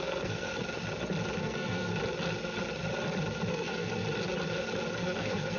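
M3D Micro 3D printer's stepper motors buzzing and whirring as the print head moves while printing, the pitch jumping in short steps with each move over a steady high whine.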